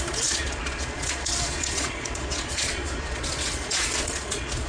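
Foil wrapper of a Topps Chrome baseball card pack crinkling and tearing open, in a run of short uneven rustles and rips, the loudest about four seconds in.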